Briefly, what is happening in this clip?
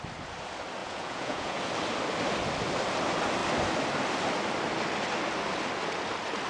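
Small waves washing in and out over the rocks at the shoreline, with wind on the microphone.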